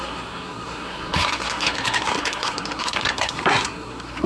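Crinkling and crackling of a trading-card pack wrapper being torn open and handled, a quick run of rustles and clicks that starts about one and a half seconds in and is loudest near the end.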